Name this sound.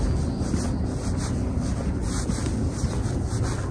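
footsteps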